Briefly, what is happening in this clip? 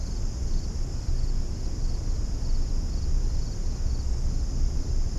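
Steady chorus of singing insects in a summer evening field: a high, even trill that never stops, over a low rumble.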